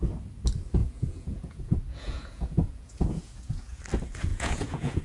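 Irregular soft low thumps and small knocks, a few each second, with light rustling: handling noise and movement inside a small caravan.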